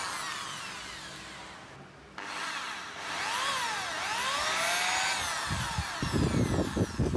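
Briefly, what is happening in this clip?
Electric drill press spinning up with a rising whine and its bit cutting into a steel M8 bolt clamped in a vise.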